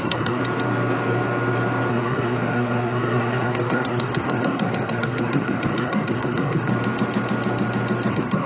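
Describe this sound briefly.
Metal lathe running while a carbide insert turns down a fully hardened steel R-8 holder.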